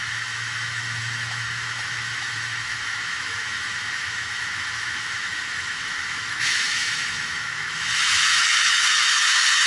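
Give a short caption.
Märklin BR 01 model steam locomotive's sound decoder playing a steam hiss through its small speaker.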